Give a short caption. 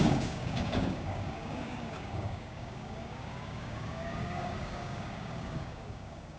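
Peterbilt 520 garbage truck with a McNeilus ZR rear-loader body pulling away, its engine running and fading as it moves off.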